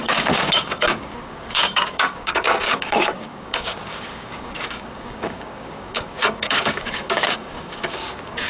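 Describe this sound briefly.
Irregular clicks, knocks and short scrapes of metal parts being handled and slid: the brass lamp holder and sheet-metal lamphouse of an old magic lantern projector.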